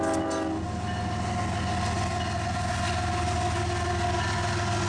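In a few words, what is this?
freight train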